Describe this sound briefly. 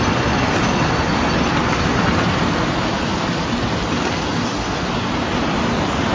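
Steady road traffic noise, an even rushing sound.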